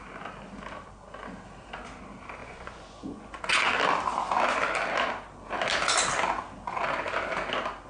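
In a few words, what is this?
cat toy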